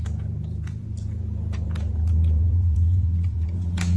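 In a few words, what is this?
lego pieces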